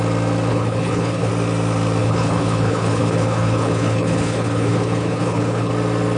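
John Deere compact tractor's three-cylinder diesel engine running steadily at an even speed as it pushes a front-loader-mounted land leveler through loose dirt, with a split-second break in the sound about a third of half a second in.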